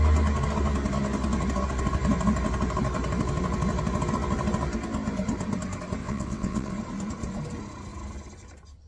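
A 2.5 hp Mariner two-stroke outboard motor running, its fuel problem fixed; the sound slowly drops away from about halfway and dies out near the end.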